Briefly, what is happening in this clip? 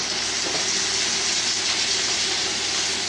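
Seasoned beef sizzling as it browns in a frying pan, stirred with a spatula: a steady frying hiss with a few faint ticks.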